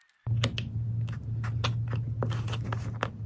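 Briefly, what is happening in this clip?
Craft knife cutting and scraping through a thin piece of wood.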